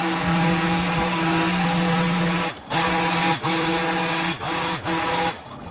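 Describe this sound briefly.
Battery-powered long-shaft garden power tool's electric motor running with a steady whine.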